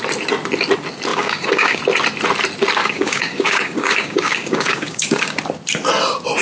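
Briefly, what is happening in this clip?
Close-miked eating of noodles: steady wet chewing and mouth clicks.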